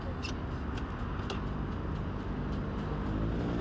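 Steady rumble of street traffic, growing a little louder near the end, with two faint clicks about a second apart.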